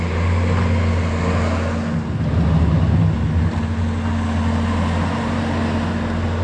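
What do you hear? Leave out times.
Bobcat skid steer's diesel engine running steadily while the machine works the bucket, its note shifting as it moves and takes load.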